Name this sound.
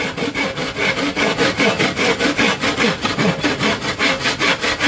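hand saw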